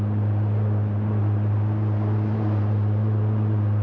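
2017 Kawasaki SX-R 1500 stand-up jet ski's four-stroke four-cylinder engine running at steady revs, a loud even hum under a steady hiss.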